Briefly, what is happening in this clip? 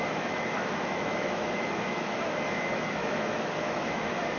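Freight train hauled by TRA E200-class electric locomotives pulling out and passing slowly.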